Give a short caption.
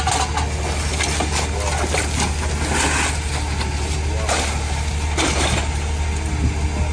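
Compressed-natural-gas engine of a Leach 2R-III rear loader garbage truck idling with a steady low hum.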